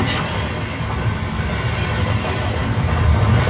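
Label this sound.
train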